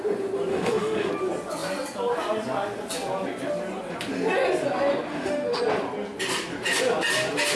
Kärntner Str., Wien, Österreich - american bar
barmixer preparing cocktails